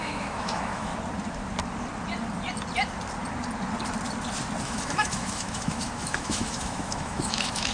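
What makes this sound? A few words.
horse hooves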